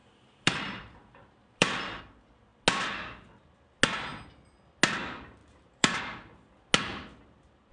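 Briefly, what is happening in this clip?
Hand hammer striking a handled hot chisel cutting into red-hot steel on a cast swage block.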